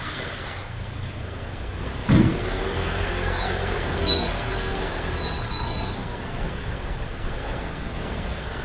頭份中山市場, Toufen City - Traditional Markets
vendors peddling, Traditional Markets, Binaural recordings, Sony PCM D100+ Soundman OKM II
Toufen City, Miaoli County, Taiwan